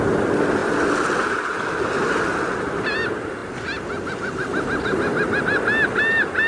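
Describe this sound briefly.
Sea surf washing steadily on the beach.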